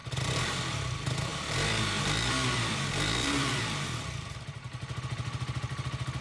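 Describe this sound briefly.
KTM RC 200's 199.5 cc single-cylinder engine, heard through its stock underbelly exhaust.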